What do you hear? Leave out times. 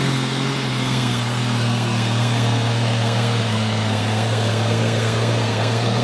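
Case pulling tractor's diesel engine running hard under load as it drags the weight sled, with a high turbo whistle over the engine note.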